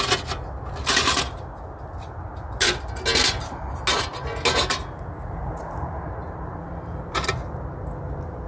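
Sooty metal panels of a collapsible camp cook stove knocked and scraped against a rock to clean off the soot, in about seven short, sharp bursts, most of them in the first few seconds and one more a couple of seconds later.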